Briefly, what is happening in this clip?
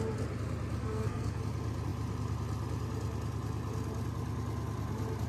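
Hino F21C V8 diesel engine of a mud tractor running steadily.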